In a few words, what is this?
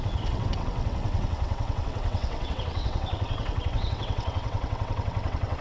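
motorcycle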